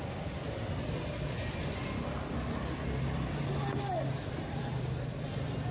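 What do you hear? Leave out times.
An engine running steadily with a low hum, amid the background noise of an open-air market and faint voices.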